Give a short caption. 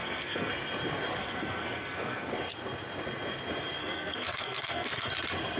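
Steam locomotive CN 89, a 2-6-0 Mogul, rolling slowly toward the listener with wheels squealing and clicking on the rails, growing steadily louder.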